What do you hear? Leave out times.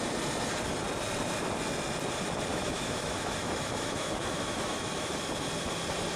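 Motorcycle cruising at a steady road speed: wind rush and road noise over the onboard microphone, with the 2015 Yamaha R1's crossplane inline-four engine running steadily underneath.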